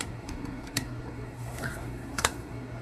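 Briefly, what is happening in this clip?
Small, irregular clicks and ticks of a screwdriver turning short bolts out of a spinning reel's body.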